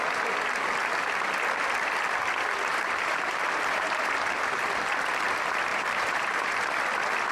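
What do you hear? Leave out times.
Theatre audience applauding steadily without a break: a curtain-call ovation for the opera cast.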